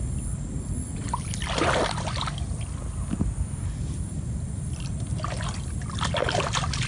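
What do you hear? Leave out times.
Muddy water splashing and sloshing as a barefoot boy wades and grabs with his hands in a shallow puddle.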